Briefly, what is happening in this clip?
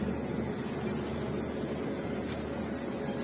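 Locomotive idling close by, a steady low rumble and hum with no change.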